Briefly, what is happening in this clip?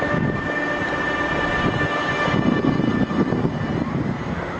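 Electric locomotive hauling double-deck coaches on the approach, with a rumble from the train.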